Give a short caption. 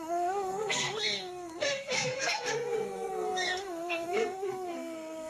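Boston Terrier howling in two long, wavering howls.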